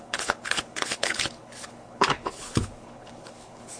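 A deck of tarot cards being shuffled and handled by hand over a wooden table: a quick run of card snaps and slides, a few more later, then a soft knock as the deck is set down.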